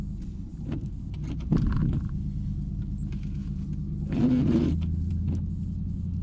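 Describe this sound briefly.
Snowplow truck's engine running steadily, heard from inside the cab.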